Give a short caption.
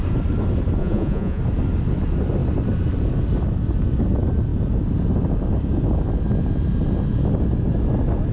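Steady road and engine noise of a moving vehicle, with wind buffeting the microphone.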